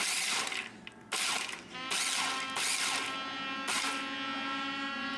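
Small electric food chopper pulsed about five times in quick bursts, its blade whirring with the crumbs rattling against the plastic bowl, then held on for the last couple of seconds as a steady motor whine.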